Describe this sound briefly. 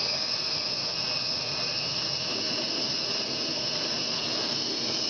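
Sboly electric conical burr coffee grinder running on a coarse setting, its motor and burrs grinding beans in a steady whir.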